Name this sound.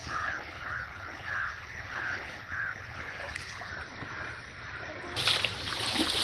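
bird, water splashing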